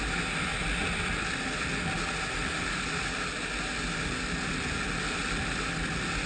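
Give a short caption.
Ski-Doo snowmobile with a 1200 4-TEC three-cylinder four-stroke engine running steadily while riding along, an even engine-and-track drone with no change in pitch or level.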